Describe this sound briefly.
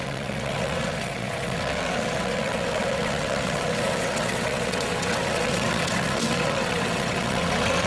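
Compact tractor engine running steadily, with a few short light clanks.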